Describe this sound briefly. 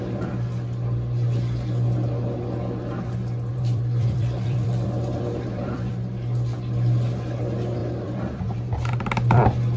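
Panasonic NA-F140B6 top-load washing machine running as its spin cycle begins, with a steady low hum and a little water noise.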